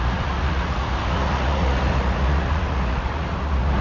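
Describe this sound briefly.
City road traffic heard from a moving bicycle, with wind on the microphone: a steady low rumble with passing cars.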